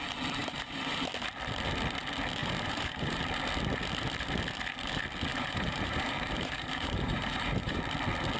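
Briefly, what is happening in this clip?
Wind rushing and buffeting over the microphone of a camera mounted on a road bicycle racing at about 23 mph, a constant fluttering rumble.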